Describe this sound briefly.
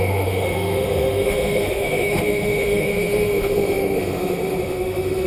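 Outboard motor of a small open boat running steadily at speed, an even, unchanging drone.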